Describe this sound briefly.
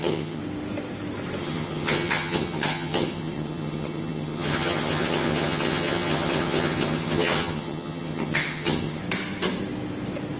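Brother industrial sewing machine being worked.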